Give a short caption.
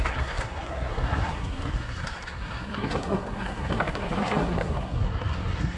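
Wind buffeting a helmet-mounted camera's microphone as a mountain bike rolls fast down a dirt trail, with a heavy low rumble and many small crunches and rattles from tyres on loose dirt and stones.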